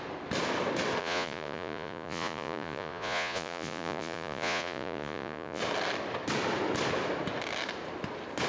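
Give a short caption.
Aerial fireworks display.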